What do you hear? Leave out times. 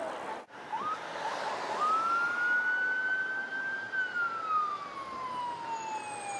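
Street noise of modern low-floor streetcars running along city tracks, heard in several separate takes cut together. In the first take a loud high tone rises quickly, holds.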